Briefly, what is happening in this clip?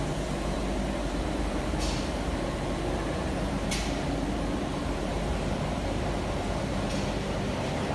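Calcium carbonate ball mill plant running: a loud, steady industrial din from the ball mill, its classifiers and their electric motors and belt drives.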